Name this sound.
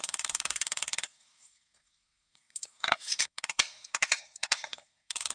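hiss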